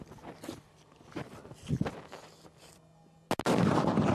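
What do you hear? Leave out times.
A large cylindrical country-made firecracker (nattu vedi) going off.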